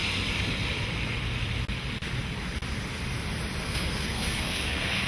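Tropical-storm wind blowing steadily and rumbling on the microphone, with the hiss of car tyres on the wet road swelling as cars pass at the start and again near the end.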